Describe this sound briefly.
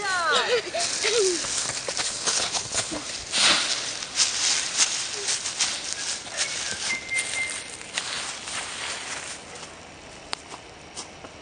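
Dry fallen leaves crunching and rustling as children jump and roll in a leaf pile.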